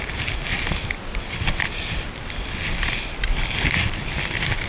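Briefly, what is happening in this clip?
Skis hissing through deep powder snow in soft swells, with a couple of sharp clicks.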